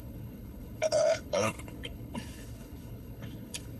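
A person burping: two quick burps close together, about a second in.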